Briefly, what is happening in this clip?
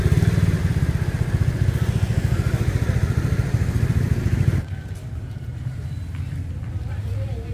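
Motorbike engines running close by, with people talking.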